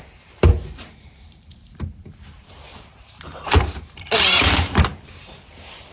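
A sharp knock about a second in, then a thud and a cordless drill/driver spinning for about half a second as it drives a screw into the plastic tower-fan housing, its motor pitch wavering, ending in a click.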